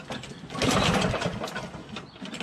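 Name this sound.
lawn mower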